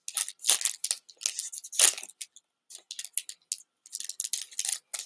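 Foil wrapper of a Pokémon TCG booster pack being torn open and crinkled as the cards are pulled out: an uneven run of sharp crackling rustles, the loudest about two seconds in.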